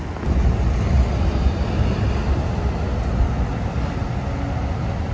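Street traffic: a motor vehicle's low rumble that swells about half a second in and stays steady.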